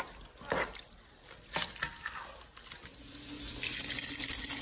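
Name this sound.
spoon stirring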